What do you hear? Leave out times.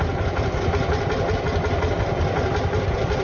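Single-cylinder two-stroke hot-bulb tractor engines running steadily.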